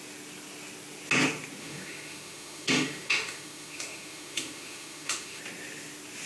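A handful of sharp taps and clicks against near silence: two louder ones about a second and a half apart, then four fainter ones over the next few seconds.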